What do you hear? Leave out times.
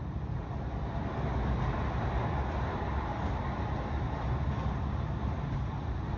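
Cabin noise of a VR Pendolino Sm3 train running at speed: a steady low rumble of the wheels on the track with a faint steady hum.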